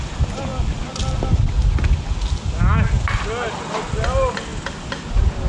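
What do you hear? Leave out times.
Outdoor softball-field ambience: distant voices of players, a low fluctuating rumble of wind on the microphone, and scattered sharp clicks.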